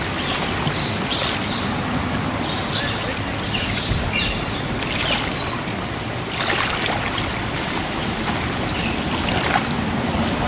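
Floodwater lapping and trickling at a grassy edge, a steady wash of water noise, with a few short bird chirps and small splashes.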